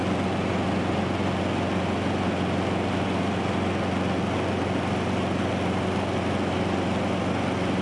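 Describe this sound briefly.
Light aircraft's engine droning loudly and steadily, heard from on board, its low pitch holding constant throughout.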